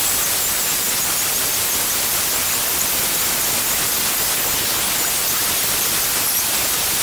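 Handheld electric router running and cutting steadily as it is pushed across a live-edge walnut slab on a flattening sled, a continuous high hiss of the bit milling the surface.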